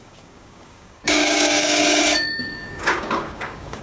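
Electric doorbell ringing once for about a second, with a faint ringing tail after it stops, followed by a few soft clicks near the end.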